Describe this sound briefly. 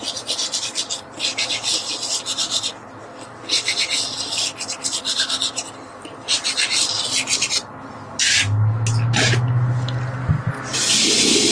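Teeth being brushed with a toothbrush.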